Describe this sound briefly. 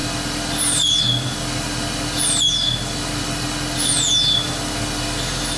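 Tormach CNC lathe spindle running a steady whine.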